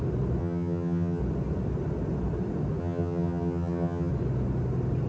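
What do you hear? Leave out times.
Steady in-flight cabin noise of a McDonnell Douglas MD-88 airliner: the rush of air over the fuselage and a steady low drone from its tail-mounted Pratt & Whitney JT8D turbofans.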